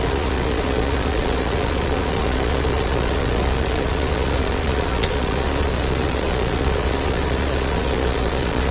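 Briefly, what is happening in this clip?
Steady hum and hiss of a running fan.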